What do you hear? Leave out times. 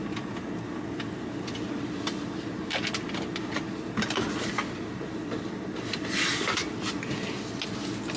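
Scattered clicks, knocks and a short rustle as small items are handled and put away in a car's interior storage compartments.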